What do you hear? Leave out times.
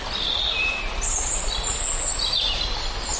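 Graphite pencil scratching on paper as lines are sketched.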